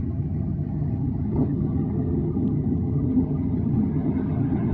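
Steady rumble of military jet aircraft flying over, heard from a television's speakers. It starts suddenly as the clip begins playing.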